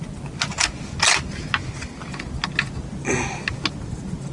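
Metallic clicks and clacks from the action of a Catamount Fury II 12-gauge semi-automatic shotgun being worked by hand to clear a failure to eject: a few sharp clacks about a second in, the loudest at about a second and a half, then a short rattle a little past three seconds.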